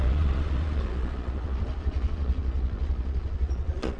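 A motor vehicle's engine running close by with an even low throb that fades toward the end. A single sharp click comes about four seconds in.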